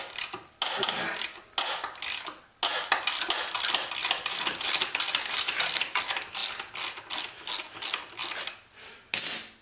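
Ratchet wrench clicking as it backs a nut off an engine mount bolt: a few separate strokes about a second apart, then fast, continuous clicking for several seconds, and one last stroke near the end.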